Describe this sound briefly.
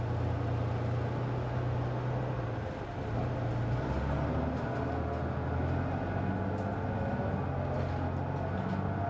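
A 2002 Neoplan AN440LF transit bus's Cummins ISL inline-six diesel and Allison B400R automatic transmission running under way, heard from inside the passenger cabin.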